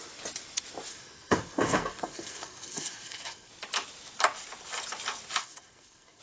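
Ratchet and deep socket clicking and clinking in irregular strokes while unscrewing a coolant temperature sensor, with a couple of louder knocks a little under one and a half seconds in.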